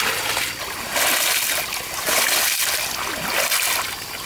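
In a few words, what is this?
water splash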